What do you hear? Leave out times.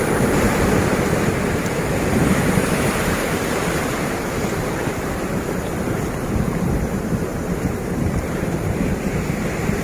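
Sea surf breaking and washing over the sand, with wind buffeting the microphone.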